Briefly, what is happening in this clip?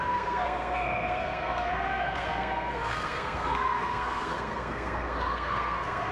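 Indoor ice rink during a youth hockey game: overlapping, indistinct spectator voices calling and chatting in a reverberant hall.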